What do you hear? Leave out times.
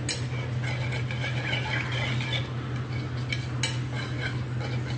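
A metal spoon stirring and scraping a watery spice paste in a stainless steel bowl.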